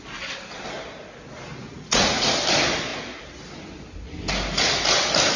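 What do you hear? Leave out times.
Several heavy thuds and knocks with a lingering ring-out.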